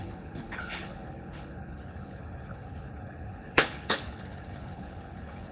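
Two sharp clinks of metal on a stainless saucepan, about a third of a second apart, as a vacuum-packed bag of lamb is lifted out of hot water. A steady low hum runs underneath.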